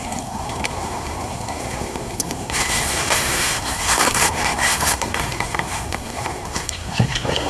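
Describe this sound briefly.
Hoofbeats of an American Quarter Horse mare on a dirt arena floor.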